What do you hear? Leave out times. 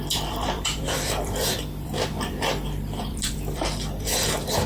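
Close-up chewing and mouth sounds of someone eating spicy papaya salad with chicken feet and rice noodles: quiet, irregular wet clicks and smacks, over a faint steady hum.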